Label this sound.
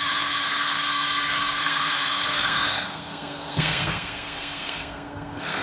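CNC mill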